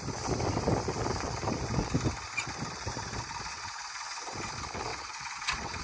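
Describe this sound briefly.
Farm tractor's diesel engine running steadily while pulling a plough through soil, with irregular low rumbling that rises and falls.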